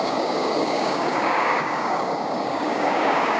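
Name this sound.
river water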